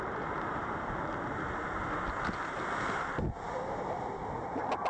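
Raft sliding fast down a water slide: a loud, steady rush of water and wind against the camera, broken by a brief drop-out about three and a half seconds in and a few sharp knocks near the end.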